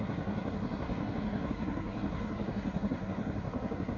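Boeing CH-47 Chinook tandem-rotor helicopter flying overhead, its rotors making a steady, rapid beat.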